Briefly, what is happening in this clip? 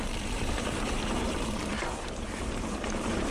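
Mountain bike riding along a dry, stony dirt trail: steady wind rumble on the camera's microphone and tyre noise over dirt and stones, with small rattles and clicks from the bike.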